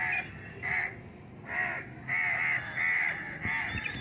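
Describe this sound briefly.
House crows cawing.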